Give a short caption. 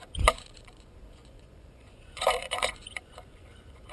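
Scattered clicks and knocks at a plastic tube seed feeder as finches land on its tray and peck at the seed.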